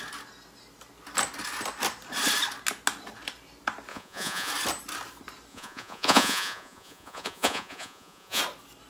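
Hand-worked shotshell reloading press crimping a 12-gauge shell: irregular clicks and clacks with several longer scraping strokes.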